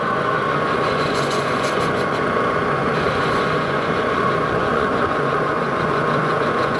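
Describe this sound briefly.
Metal lathe running at a steady speed with a constant high whine, spinning a steam locomotive throttle valve while the tool is brought in to touch off on the valve face.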